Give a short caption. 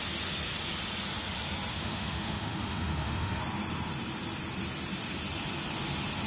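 Steady hiss of the gas jet from a mixed CO2 laser cutter's head as it cuts stainless steel sheet, over the machine's running noise.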